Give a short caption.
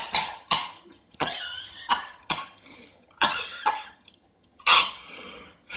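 Two men coughing, clearing their throats and laughing in short repeated bursts, a reaction to sniffing a harsh, chemical-smelling nicotine pouch can.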